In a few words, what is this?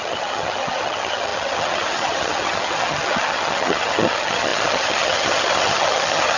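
ocean surf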